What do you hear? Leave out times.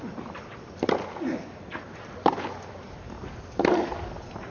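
A long tennis rally on a clay court.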